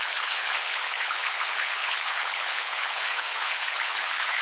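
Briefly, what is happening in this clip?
Steady rain falling, a dense even hiss of many fine drop ticks.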